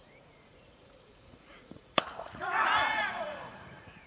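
A single sharp crack of a cricket bat striking the ball about two seconds in, followed about half a second later by a man's loud shout lasting about a second.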